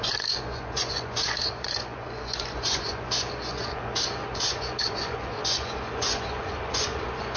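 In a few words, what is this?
spray paint can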